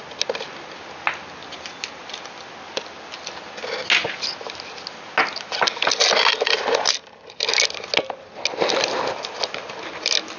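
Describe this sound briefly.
Handling noise from a large stainless-steel wristwatch being taken off its stand and strapped on: scattered clicks and rattles of the metal buckle and case.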